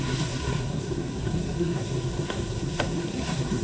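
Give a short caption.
Wooden spoon stirring sugar and glucose in a stainless-steel saucepan as they heat for nougatine caramel.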